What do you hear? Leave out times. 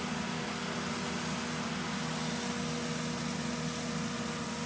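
Ditch Witch JT9 directional drill's engine running steadily under load as the drill pulls conduit back through the bore.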